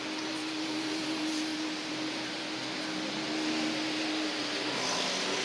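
City street traffic: a steady wash of vehicle noise with an engine's steady hum running through it.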